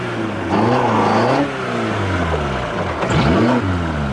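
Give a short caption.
Ford Escort Mk2 rally car driven flat out, its engine revving up and dropping back sharply at each gear change, again and again. The engine note dips and returns several times.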